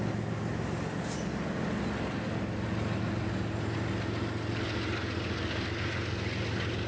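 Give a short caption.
GE GEVO diesel locomotive's engine chugging under heavy load as the freight pulls away slowly, with the loaded centerbeam lumber cars rumbling past on the rails.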